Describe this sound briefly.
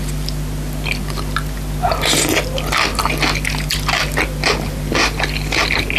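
Close-miked eating.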